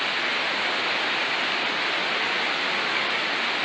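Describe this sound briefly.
Steady, loud rushing noise of a heavy storm: rain and surging floodwater, with no change in level.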